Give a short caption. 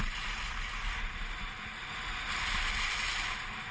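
Skis carving down a groomed race course.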